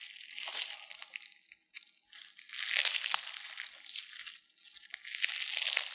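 Floam-type slime full of foam beads and bingsu beads being squeezed and stretched by hand, giving a crisp crunching, crackling noise. It comes in three bouts with short pauses between.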